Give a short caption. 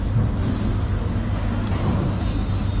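A steady low mechanical hum under a constant noisy background.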